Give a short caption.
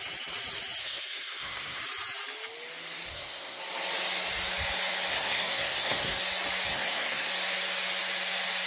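Angle grinder with a cut-off wheel cutting through a rusted steel exhaust pipe to free an old muffler, with a loud gritty grinding hiss. The motor's whine keeps dipping and rising in pitch as the wheel is pressed into the metal and eased off.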